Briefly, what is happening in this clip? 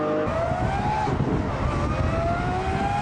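Lamborghini Aventador SVJ Roadster's V12 accelerating hard, its pitch climbing steadily.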